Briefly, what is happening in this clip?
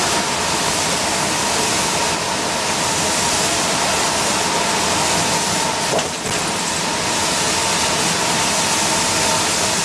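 Inside an Orion V diesel transit bus cruising at highway speed on a wet road: a steady roar of engine and tyres on wet pavement, with a constant whine and a few faint clicks from the windshield wipers.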